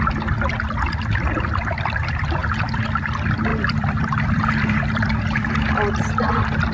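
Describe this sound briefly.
Water trickling and lapping steadily, under a constant low hum.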